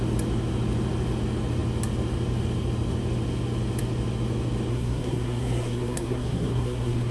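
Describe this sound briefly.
Rotary light switch built into a brass water shut-off valve clicking as its handwheel is turned.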